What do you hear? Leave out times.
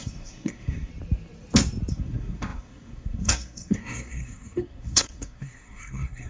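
A hand slapping flat against a painted wall.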